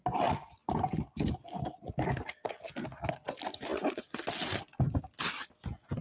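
Cellophane shrink-wrap on a trading-card hobby box crinkling and tearing as it is pulled off by hand: a continuous run of irregular crackles and rips.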